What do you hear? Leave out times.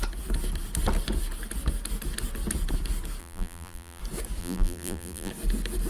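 Oil-dampened cloth rag rubbed back and forth between the thread tension discs of a Singer 401A sewing machine, a dense run of irregular scrapes and small clicks over a low rumble, as old gummed oil is polished off the discs.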